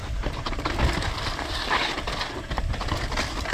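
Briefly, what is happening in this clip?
Mountain bike rattling and clattering down bare rock, with wind rushing over the helmet camera.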